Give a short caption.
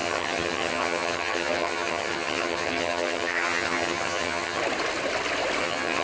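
Creek water rushing steadily down a metal gold-prospecting sluice box.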